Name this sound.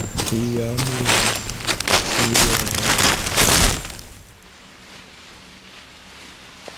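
laughter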